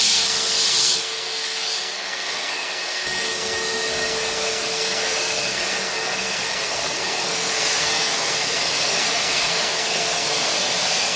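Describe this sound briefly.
Airbus A321neo's twin jet engines at taxi power as the airliner rolls past and away: a steady whine with a held mid-pitched tone over a rushing hiss.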